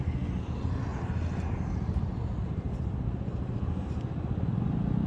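Street traffic: a steady low rumble of vehicles, with an engine accelerating and rising in pitch near the end.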